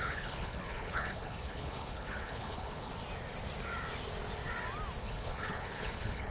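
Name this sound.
insects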